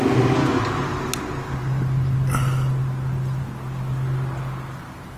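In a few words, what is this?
engine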